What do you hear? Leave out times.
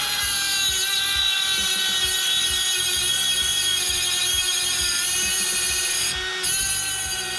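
Handheld rotary tool running at high speed against a bolt clamped in a vise.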